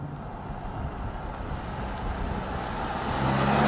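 Low, steady road noise, then a car approaching: a Mercedes-AMG C43's turbocharged four-cylinder engine and tyres grow louder near the end.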